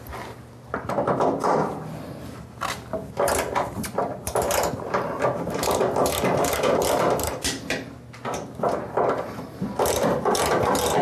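Ratchet wrench with an extension and a 1/2-inch socket loosening the bolts that hold a snow blower's auger housing to its frame. A knock about one and a half seconds in, then rapid ratcheting clicks in two spells with a short pause between.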